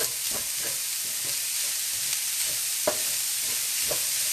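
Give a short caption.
Cauliflower rice and diced vegetables sizzling in a stainless steel skillet while a wooden spatula stirs and scrapes them, with scattered knocks of the spatula against the pan. The sizzle grows slightly louder as the stirring goes on.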